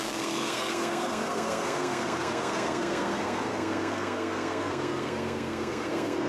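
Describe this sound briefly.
Drag-race engines at the strip.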